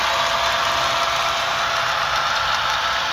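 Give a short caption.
Model freight train rolling past on a layout: a steady rumble of small metal wheels on track with a motor hum, slowly fading as the train moves away.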